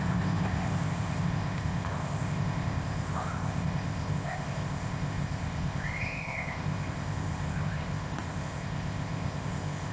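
Steady background noise with a constant low hum, broken by two sharp clicks and a short faint call about midway.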